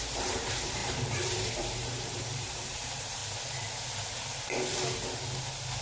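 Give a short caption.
Masala sizzling in a metal kadai while a steel spatula stirs and scrapes it, with sharp clicks of the spatula against the pan now and then.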